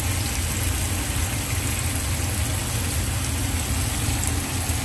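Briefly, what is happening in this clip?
Paneer tikka and soya chaap sizzling on an oiled grill pan: a steady, even hiss with a low hum underneath.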